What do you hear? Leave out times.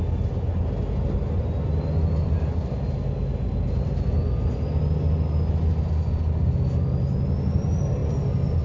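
The six-cylinder diesel engine of a MAN NL323F city bus running as the bus drives, its low drone swelling and easing with throttle.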